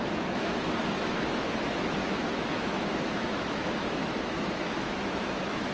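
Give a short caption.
Steady rain: an even, unbroken hiss with no single drops or thunder standing out.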